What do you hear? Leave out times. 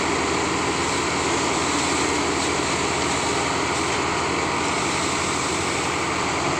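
Hamidi paddy thresher running steadily as paddy is threshed, its drum and blower fan giving a constant machine noise that does not change.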